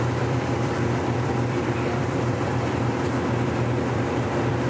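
Steady low drone of the Queen Emeraldas water bus's engines, heard inside its passenger cabin: a constant hum with a few held low tones.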